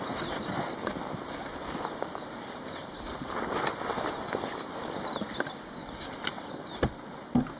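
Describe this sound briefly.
Steel shovel working soil around the base of a fence post: scraping and digging, with a few sharp knocks.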